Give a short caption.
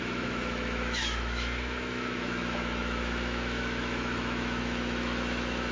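A large engine running steadily at a constant speed, with a few sharp knocks or clicks.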